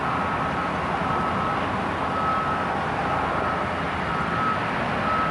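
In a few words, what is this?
backup alarm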